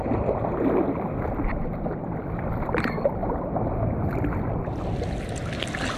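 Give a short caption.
Water sloshing and lapping around an action camera at the waterline while paddling a surfboard.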